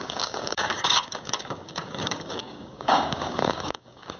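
Footsteps and rustling handling noise as someone walks carrying a phone, irregular crunching and knocking with a louder scrape about three seconds in, then an abrupt drop to quiet near the end.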